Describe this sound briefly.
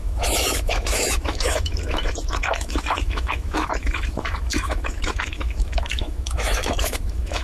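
Close-miked chewing and biting of spicy stir-fried flat noodles and sausage: continuous wet mouth clicks and smacks, with several louder bursts spread through, over a steady low hum.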